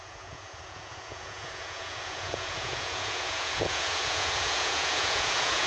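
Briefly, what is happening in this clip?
EU07 electric locomotive running light and passing close by.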